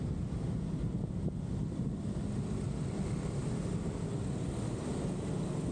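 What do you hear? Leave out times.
Car being driven: a steady low engine and road-noise rumble with no change in pace.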